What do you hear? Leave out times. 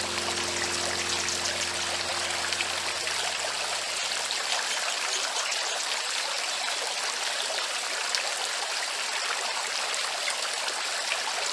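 Water from a small tiered garden fountain splashing and trickling steadily into its birdbath basin and spilling over the rim.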